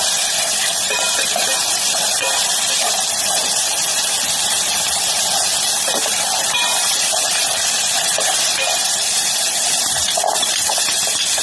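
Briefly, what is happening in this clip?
Chopped tomato and onion sizzling in hot cooking oil in a pot, with a spatula stirring and scraping against the pot.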